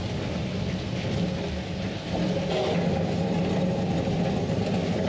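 A motor vehicle's engine running steadily, with a brief louder noise about three seconds in.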